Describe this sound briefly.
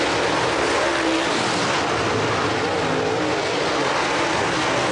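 A field of dirt late model race cars running flat out around the dirt oval, their engines blending into one loud, steady roar.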